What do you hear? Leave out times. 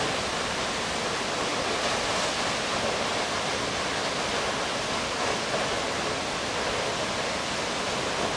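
Shichirigataki waterfall rushing steadily down rock into its plunge pool: a dense, unbroken hiss of falling water.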